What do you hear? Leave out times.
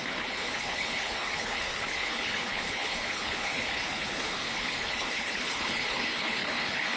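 Band sawmill running steadily as its blade cuts lengthwise through a teak log: a continuous machine drone with a steady high whine.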